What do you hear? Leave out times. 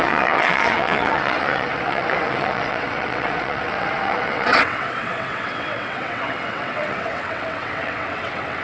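A diesel backhoe loader running as it breaks down a brick-and-concrete building, with several sharp cracks of masonry giving way, plus the background murmur of a watching crowd.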